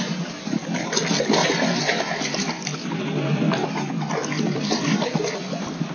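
Largemouth bass splashing at the water surface beside a small boat, a run of irregular splashes and sloshes.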